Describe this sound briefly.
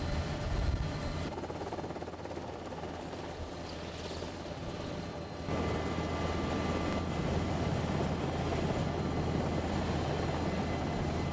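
NH90 transport helicopter running, its rotor and turbine noise continuous through several edits.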